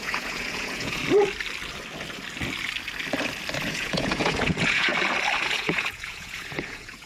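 Water splashing and trickling in a drum as a garden hose pours into it around an outboard motor's lower unit. A brief pitched blip about one and a half seconds in is the loudest moment.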